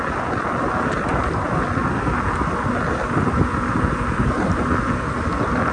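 Wind rushing over the microphone of a moving Cyrusher XF800 e-bike, over a steady low rumble from the ride.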